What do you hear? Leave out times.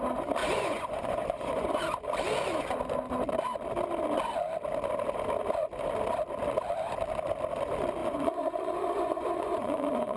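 Radio-controlled car's motor and drivetrain whining, heard from on board, as it drives over grass, the pitch sliding down and up again and again with the throttle.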